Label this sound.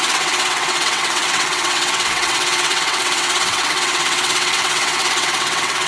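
serger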